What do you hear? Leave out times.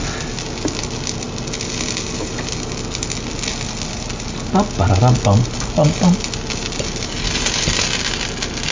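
A small ground-meat burger patty sizzling as it fries in a skillet.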